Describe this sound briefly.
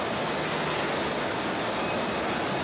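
Steady jet airliner noise on the apron, a continuous rushing hiss from engines or the auxiliary power unit running nearby, with a faint high whine.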